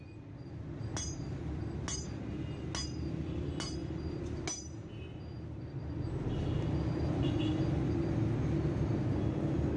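Five sharp metallic clinks about a second apart: an iron rod knocked against a steel anvil block. A steady low background rumble follows and grows louder from about five and a half seconds in.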